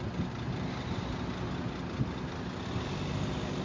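A slow line of cars idling and creeping forward, engines running steadily.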